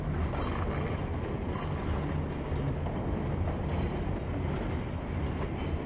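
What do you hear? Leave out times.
California Western Skunk Train passenger train running along the track, heard from beside an open car: a steady, loud running noise with a heavy low rumble from the wheels.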